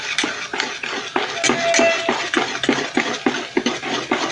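Wire whisk beating thick rice-flour idli batter in a steel bowl, an even run of wet strokes about three a second, mixing in the Eno just added to leaven it.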